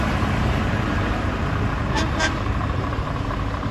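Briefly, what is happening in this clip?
Heavy truck diesel engines running as tractor units drive slowly past.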